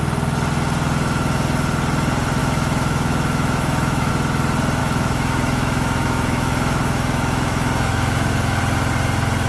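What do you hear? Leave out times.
Briggs & Stratton 19.5 hp single-cylinder lawn tractor engine running steadily on a newly fitted aftermarket carburetor.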